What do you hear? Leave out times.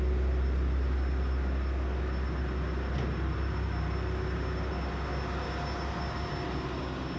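A ferry's engines running with a steady deep drone.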